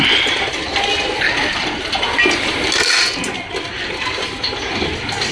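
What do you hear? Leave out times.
Stainless steel dog bowls clattering and scraping on a tiled floor as dogs eat from them and more bowls are set down.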